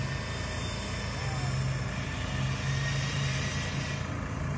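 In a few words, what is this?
engine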